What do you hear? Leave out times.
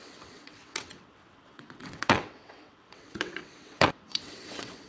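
Steel pick and hands working inside a backhoe hydraulic cylinder's steel gland, prying out the worn seals: scattered sharp clicks, taps and knocks of metal on metal.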